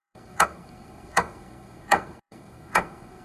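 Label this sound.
pen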